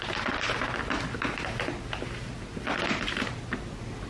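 Foil-laminate bag crinkling and crackling as a handheld mini bag sealer is pressed and drawn along its top edge to heat-seal it: a quick run of irregular small clicks, coming in two spells with a short lull between.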